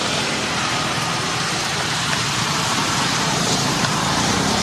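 Steady outdoor background noise: an even hiss with a faint low hum underneath, holding level throughout.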